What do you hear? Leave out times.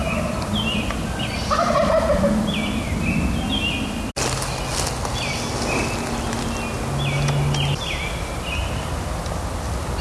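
Wild turkey gobbling.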